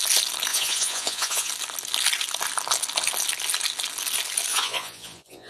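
Close-up crinkling and crackling as a plush Disney Baby Mickey Mouse teether blanket is squeezed and rubbed in the hands for an ASMR effect. It is a dense run of fine crackles that dies away about four and a half seconds in.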